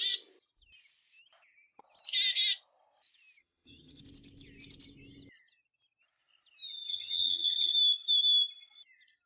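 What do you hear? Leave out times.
Black-capped chickadee calling in several bursts.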